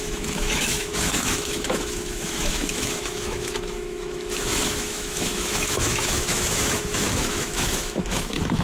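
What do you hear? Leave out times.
Plastic trash bags crinkling and rustling in irregular bursts as gloved hands rummage through them, with a faint steady hum underneath.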